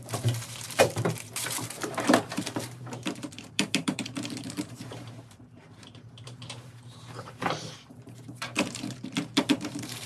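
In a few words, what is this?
keyboard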